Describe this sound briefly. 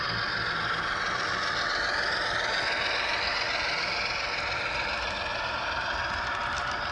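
HO scale model train running on layout track: a steady rattle of wheels on the rails, mixed with diesel engine sound from a DCC sound decoder.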